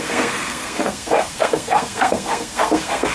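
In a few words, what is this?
threaded rod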